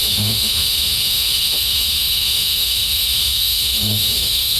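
Steady evening insect chorus, a continuous high hiss, with two soft low clucks from the chickens about half a second and about four seconds in.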